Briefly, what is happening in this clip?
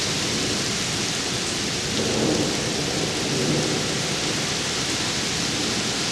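Heavy downpour, a steady hiss of rain falling on grass and pavement.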